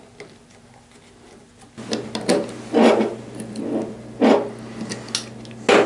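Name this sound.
pliers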